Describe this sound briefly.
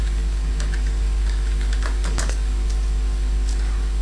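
Computer keyboard keys clicking as a terminal command is typed: scattered single keystrokes with pauses between.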